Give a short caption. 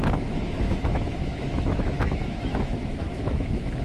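Electric suburban train running at speed, heard from inside the carriage.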